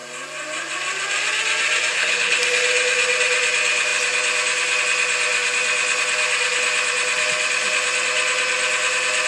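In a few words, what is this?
planer feed drive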